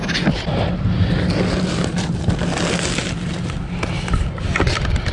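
Wind rumbling on the microphone over a steady outdoor hum, with a few sharp knocks and rustles as a landing net and a fish measuring board are handled. The loudest knocks come about half a second in and twice near the end.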